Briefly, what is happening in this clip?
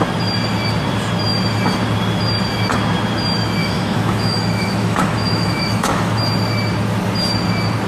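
Stainless steel pieces knocking and clinking sharply several times as they are handled on a wooden workbench.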